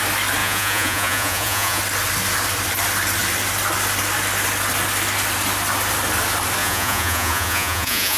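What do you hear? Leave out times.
Steady rush of running water in a koi holding tub, over a constant low hum.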